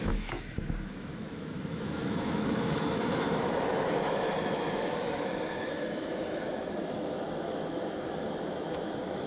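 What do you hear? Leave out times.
A gas burner under a small steam boiler hisses steadily after lighting.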